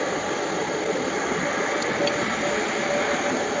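Steady hiss of a running fan, with a faint thin tone through the middle.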